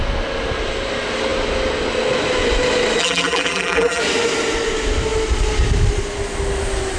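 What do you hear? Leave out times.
Kintetsu electric train running through the station, its motor whine falling slowly and steadily in pitch over the rumble of wheels on the rails.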